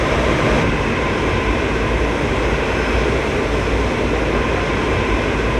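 Jet airliner engines at taxi power, a steady rush with a faint high whine; the sound shifts about half a second in, to a Rolls-Royce-powered British Airways Boeing 777 taxiing close by.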